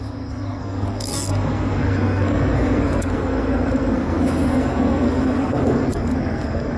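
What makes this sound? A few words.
engine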